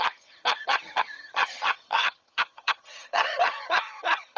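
Laughter in quick, repeated short bursts, several a second, with a few longer voiced stretches around the middle.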